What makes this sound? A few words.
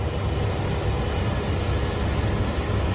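combine harvester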